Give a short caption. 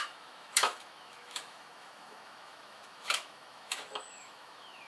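Irregular sharp metallic clicks and light taps from hand tools and a throttle cable being fitted on a garden tractor's small engine, about a dozen in all.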